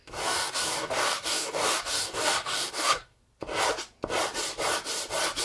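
Hand sanding the edge of a hardwood cutting board with a wooden block wrapped in 120-grit sandpaper: quick, scratchy back-and-forth strokes, about four a second, with a brief pause a little past halfway. The block is held at an angle to chamfer the edge and sand away small clamping bumps.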